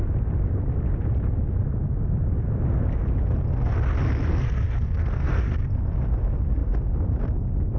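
Air rushing past a hang glider's wing-mounted camera in flight, buffeting its microphone: a loud, steady low rumble, with two stretches of louder hissing rush, about three and a half seconds in and again near the end.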